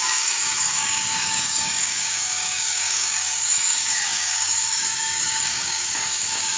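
Stick arc welding: the electrode crackles and hisses steadily as it welds an iron scroll to steel gate bars.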